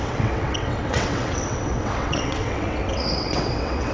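A badminton racket strikes a shuttlecock with one sharp crack about a second in. Sneakers squeak briefly several times on the wooden court floor, with a few lighter taps.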